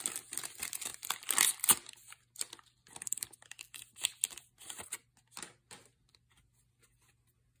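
Foil trading-card pack torn open and crinkled by hand: a dense run of crackling for about two and a half seconds, then scattered crinkles that stop about six seconds in.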